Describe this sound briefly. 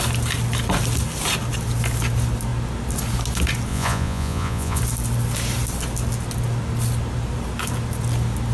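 Irregular scratching, scuffing and rustling of cats moving about inside cardboard boxes, over a steady low hum.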